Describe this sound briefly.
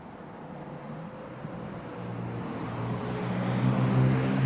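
BMW M3 Competition sedan and M4 Competition coupé running hard through a hairpin, their twin-turbo straight-six exhausts growing steadily louder as the cars come close.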